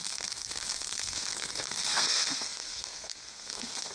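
Small brush fire set off by burning sparklers, crackling with many rapid sharp pops and snaps. A short hiss comes about two seconds in, and the pops thin out near the end.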